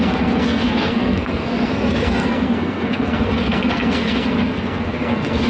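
Freight train of flat wagons loaded with new trucks rolling past: a steady rumble of wheels on rail with occasional faint clicks.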